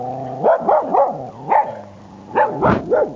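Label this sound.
dog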